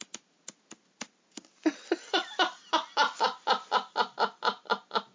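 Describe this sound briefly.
A few sharp, light clicks of flip-book pages being thumbed.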